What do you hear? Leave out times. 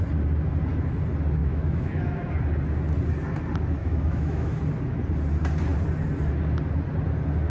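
Otis rope-hoisted scenic elevator car travelling upward, heard from inside the car as a steady low hum and rumble with a few faint ticks.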